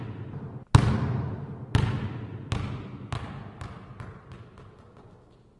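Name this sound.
basketball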